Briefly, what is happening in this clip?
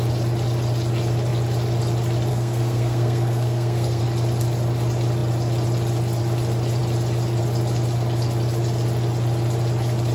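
Ribeye steak frying in hot oil in a wok, a steady sizzling hiss, over a loud, steady low hum.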